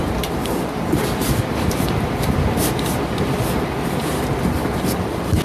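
Light rustling and crackling of a duct-tape-covered basket form being handled, with a small thump about a second in and a louder dull thump near the end.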